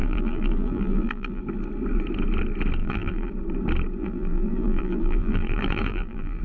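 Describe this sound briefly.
Giant Stance 1 mountain bike rolling over a dirt trail, heard from a camera mounted on the bike's front end: a loud, steady rumble of tyre and wind noise, broken by frequent knocks and rattles as the bike hits bumps.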